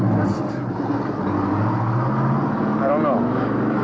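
Street traffic: a motor vehicle's engine running steadily with a low, slowly shifting hum. A short spoken word comes about three seconds in.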